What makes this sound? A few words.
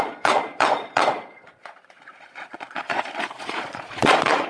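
rifle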